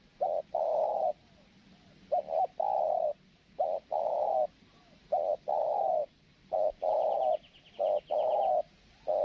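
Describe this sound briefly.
Spotted dove cooing: repeated hoarse coos, mostly in groups of two or three with short pauses between them.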